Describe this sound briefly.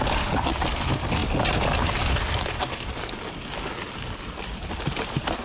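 Enduro mountain bike riding down a rocky forest trail.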